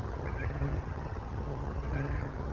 Kasteelheuvel, Bronkhorst, Netherlands - Kasteelheuvel, Bronkhorst
Birds, road and river traffic in distance.
Soundfield Microphone, Stereo decode.